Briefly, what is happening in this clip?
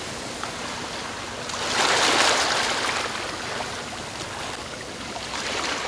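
Ocean waves washing in.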